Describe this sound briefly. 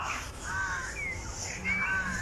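Domestic cat meowing over and over: a quick run of short rising-and-falling meows.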